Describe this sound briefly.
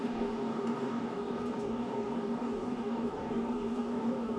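A steady machine hum with a faint hiss, unchanged throughout.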